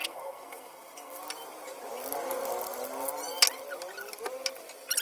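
Battered whole raw-banana pakoras deep-frying in hot oil: a steady sizzle with sharp crackles and pops, growing a little louder partway through as more pieces go into the oil.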